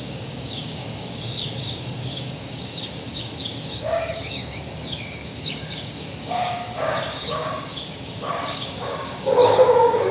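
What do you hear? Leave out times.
Small birds chirping throughout.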